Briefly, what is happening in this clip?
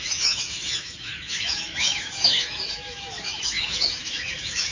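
Small birds chirping and twittering busily, many quick high-pitched calls overlapping throughout.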